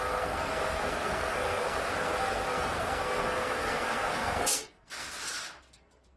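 Workshop air compressor running steadily with a fixed whine, then cutting out abruptly about four and a half seconds in, followed by a short hiss of released air.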